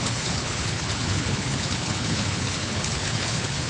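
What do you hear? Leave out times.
Steady rain falling, with a fine patter of drops ticking close to the microphone.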